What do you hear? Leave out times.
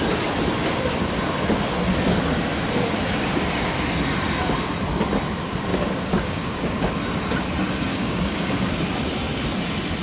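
A Southern Railway S100 class USA tank steam locomotive working a passenger train toward and past the listener.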